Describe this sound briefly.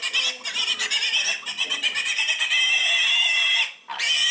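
Weaned piglet squealing loudly while held upside down by its hind legs: the piercing distress scream of a pig being handled.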